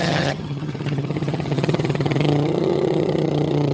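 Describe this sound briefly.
Sport quad engines revving hard on a sand track, the pitch climbing and dropping as the riders work the throttle and shift, with the sound changing suddenly a couple of times.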